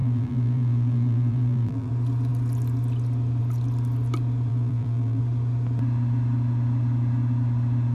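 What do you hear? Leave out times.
A steady low hum from a running kitchen appliance motor.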